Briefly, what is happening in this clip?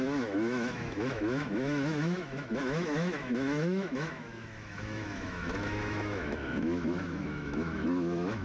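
Off-road dirt bike engine ridden hard, revving up and down over and over as the throttle is worked and gears change.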